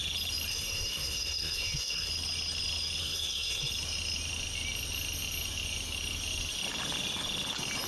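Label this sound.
wild boar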